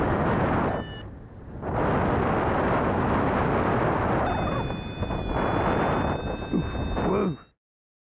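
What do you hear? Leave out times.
Wind buffeting the microphone of an action camera carried by a paraglider pilot in flight, rising and falling in gusts.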